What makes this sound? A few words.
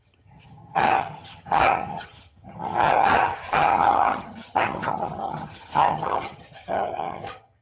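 dog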